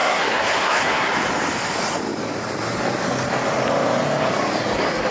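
Cars driving past on a street, with continuous engine and tyre noise. One engine's pitch rises slowly near the middle.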